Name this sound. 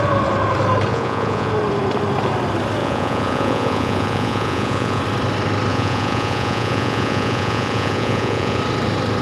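electric motorcycle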